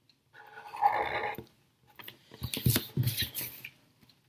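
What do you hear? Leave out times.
Black marker drawing on paper.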